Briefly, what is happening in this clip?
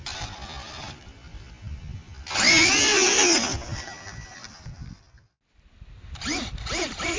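High-pitched whine of a Traxxas Slash RC truck's Turnigy 2650kv brushless motor, rising and falling in pitch as it is throttled in bursts.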